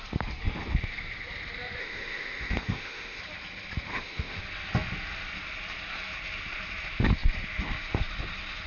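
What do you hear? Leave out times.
Water hissing and rushing along a water slide as a rider slides down it, with several sharp knocks as the body and chest-mounted camera hit the slide.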